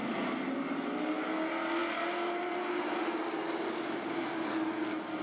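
Pack of race trucks' engines at full throttle as the field accelerates down the front stretch: a loud, steady drone that rises slightly in pitch and then holds.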